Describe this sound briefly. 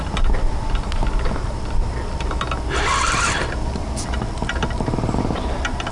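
Handling noise in a small inflatable boat.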